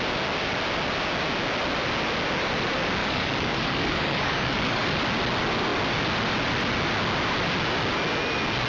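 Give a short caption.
Loud, steady rushing noise from a Multiplex Funjet Ultra radio-controlled model jet in flight, picked up by a small camera strapped to the airframe. The motor, propeller and wind on the microphone merge into one constant, overloaded hiss with no clear pitch.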